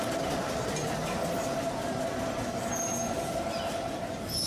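Vintage Porto electric tram, with its original trucks and electrical equipment, running along street track: a steady whine over the rumble of wheels on the rails, with a short high squeal near the end.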